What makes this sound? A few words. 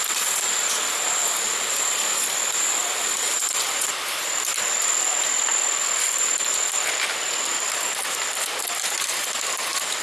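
bamboo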